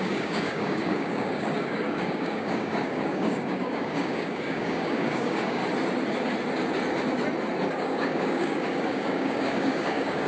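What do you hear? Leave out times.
Steady ride noise inside a vintage R1–R9 series 'Arnine' New York City subway car under way: wheels running on the rails with a clickety-clack from the rail joints.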